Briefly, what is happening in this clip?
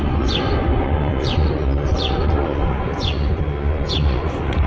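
Low, steady rumble of a jet airliner on final approach passing overhead.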